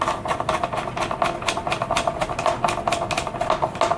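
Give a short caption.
Small screwdriver turning metal wing bolts into a carbon-fibre glider's wing and fuselage: two long runs of rapid clicking as the screws are driven, with scattered single taps and knocks of handling in between.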